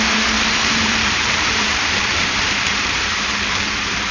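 Model train running on a layout track: a steady rushing rumble with a steady hum under it, slowly growing fainter.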